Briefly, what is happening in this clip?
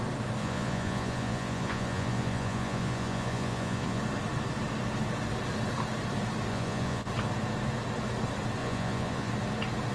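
Steady hum and rush of a running motor.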